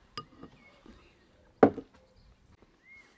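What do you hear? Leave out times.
Small birds chirping in the background.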